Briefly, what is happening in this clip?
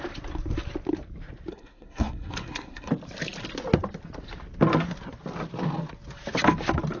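Indistinct voices mixed with knocks and clatter from handling gear and buckets aboard a small boat.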